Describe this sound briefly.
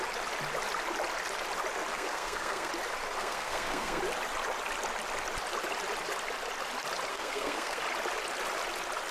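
Shallow stream water rushing over rocks, close and louder with small splashes as a hand works in the water.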